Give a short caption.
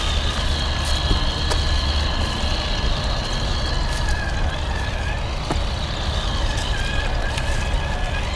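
Traxxas TRX-4 Sport RC crawler driving on a trail: the steady whine of its brushed electric motor and gears, with scattered clicks and crackles of tyres over dirt and stones and a constant low rumble.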